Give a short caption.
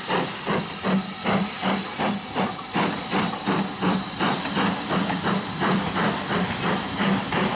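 Southern Railway U class 2-6-0 steam locomotive No. 31806 pulling away, its exhaust beats coming faster as it gathers speed over a loud hiss of steam escaping around the cylinders.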